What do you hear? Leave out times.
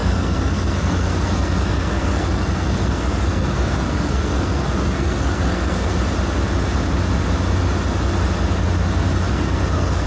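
Steady low drone of an offshore vessel's engines and machinery, with a constant rushing noise over it.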